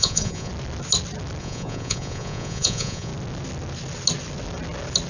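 Metal scalpel and forceps clicking against a glass petri dish while trimming a banana shoot explant: about seven faint, sharp clicks at irregular intervals, roughly one a second.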